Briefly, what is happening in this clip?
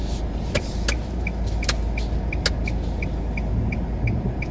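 Car engine idling with a steady low rumble inside the cabin.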